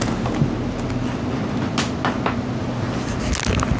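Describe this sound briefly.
Small plastic containers being handled and set down on a glass tabletop: a few faint taps.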